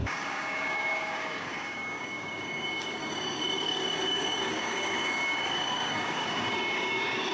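A CAF Urbos streetcar approaching on street track: a steady high-pitched whine over a rushing hum. It grows much louder, with a bright hiss, as the car passes close near the end.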